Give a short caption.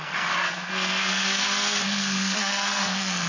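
Lada VAZ 2105 rally car's four-cylinder engine revving hard, its pitch rising and falling again and again as it is driven and shifted through the gears.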